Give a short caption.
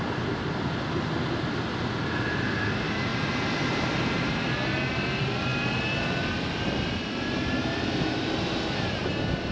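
Steady traffic and road noise with a high engine whine that drifts slowly up and down in pitch.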